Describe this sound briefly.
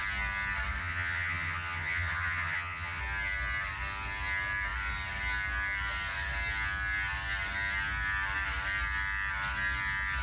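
Electric dog-grooming clipper with a snap-on comb, running with a steady hum as it clips a dog's cottony coat.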